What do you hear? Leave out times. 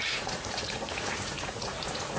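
Tomato-based chicken stew simmering in a pan, a faint steady bubbling with small pops.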